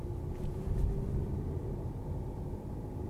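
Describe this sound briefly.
Car cabin noise while driving slowly through town: a steady low engine and tyre rumble as the car picks up speed.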